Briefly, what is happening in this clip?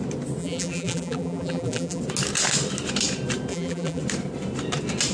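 Irregular small clicks and taps as fingers work laptop SO-DIMM memory modules out of and into their slots and press on the slot clips and casing of an Acer Aspire TimelineX laptop, with a few sharper snaps, over a steady low hum.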